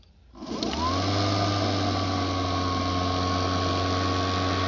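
Greenworks Pro 60-volt brushless 21-inch cordless lawn mower started at the push of a button: the motor and blade spin up with a quick rising whine about half a second in, then run at a steady hum.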